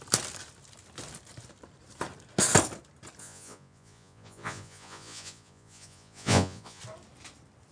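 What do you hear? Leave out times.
A cardboard Bowman Chrome Mega Box of trading-card packs being torn open and handled: a series of short rips, crinkles and knocks at uneven intervals as the box is opened and the packs are pulled out.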